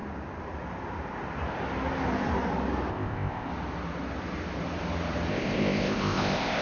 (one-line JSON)
{"title": "Fullmoon Nachtspaziergang Part XII", "date": "2010-10-23 22:48:00", "description": "Fullmoon on Istanbul, walking down to Osmanbey. Getting tired of walking, sitting down on a table at the Café Prestij, making oneself understood to order a beer, scenic view on the crossroads. End of the walk.", "latitude": "41.05", "longitude": "28.99", "altitude": "107", "timezone": "Europe/Istanbul"}